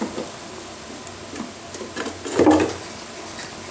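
Chinchilla moving about on a wooden branch and floor: scattered light ticks and taps of paws and claws, with one louder thump about two and a half seconds in.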